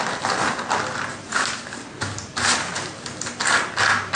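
Thin plastic sheet rustling and crinkling under the hands as it is smoothed flat and rubbed with oil, in a few short, faint swishes about a second apart.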